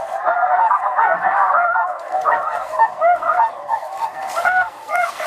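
A dense chorus of snow goose calls: many short, overlapping honks, each rising and falling in pitch, with no break.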